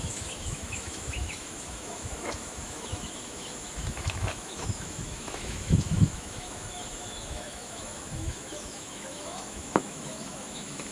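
Open-air ambience dominated by a steady high-pitched insect drone, with gusts of wind buffeting the microphone, a few faint chirps, and a single sharp knock about nine and a half seconds in.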